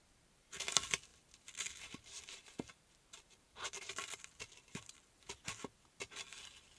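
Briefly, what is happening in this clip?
Cheetos being crushed and ground underfoot by high-heeled sandals on a hard floor: irregular crisp crunches and crackles. There are a few denser bursts of crackling.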